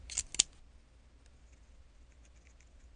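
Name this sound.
plastic model kit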